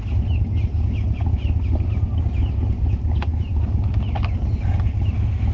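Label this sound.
bird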